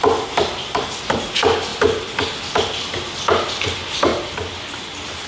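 A paintbrush dabbing and stroking paint onto the wooden side of a stair: a run of short brushing taps, about three a second, that stops about four seconds in.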